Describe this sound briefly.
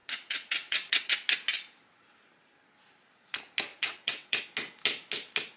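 Flintknapping: an antler billet knocks against the edge of a stone flake in single sharp clicks.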